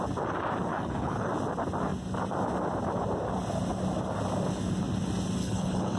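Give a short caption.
Motorboat underway at speed: the steady hum of its engine under the rush of water along the hull and wind buffeting the microphone.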